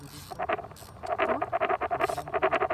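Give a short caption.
Frog calling.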